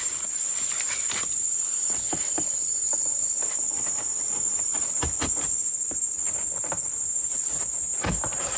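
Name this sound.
insect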